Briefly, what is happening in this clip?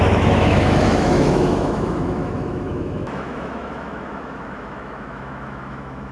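Road vehicles passing on a highway, tyre and engine noise swelling and fading as each goes by.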